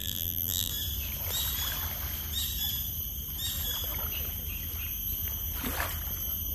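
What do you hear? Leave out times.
Seaside ambience by a calm sea: a steady low rumble under soft, irregular washes of small wavelets on the sand, with steady high-pitched tones above. One louder swish comes late on.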